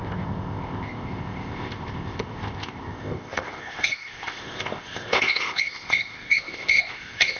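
A car's engine runs as it pulls up and stops, and its low rumble ends about two and a half seconds in. Then comes a run of short, high, squeaky chirps, two or three a second.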